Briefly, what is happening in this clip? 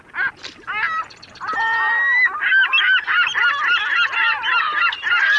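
A flock of birds honking, many calls overlapping in a dense chorus.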